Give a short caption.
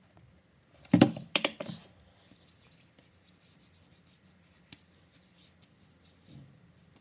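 Hands rubbing lotion into the skin, a soft rubbing, broken by a few sharp clicks and knocks.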